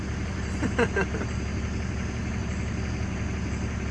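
A steady low machine hum, with a brief voice about a second in.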